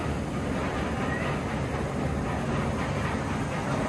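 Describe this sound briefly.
Dive roller coaster train rolling along its steel track toward the vertical drop, a steady rumble.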